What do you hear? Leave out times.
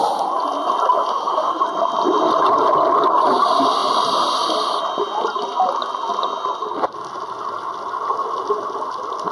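Scuba diver's regulator breathing, recorded underwater.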